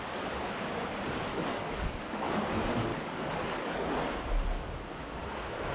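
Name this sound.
ocean waves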